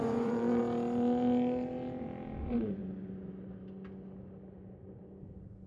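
Ford Gen-3 Raptor's twin-turbo V6 passing by at speed. The engine's pitch climbs, drops sharply about three seconds in as the truck goes past, then fades away.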